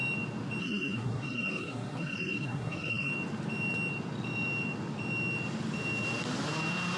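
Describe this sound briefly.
Two-stroke chainsaw running under load as it cuts into a tree, its pitch wavering.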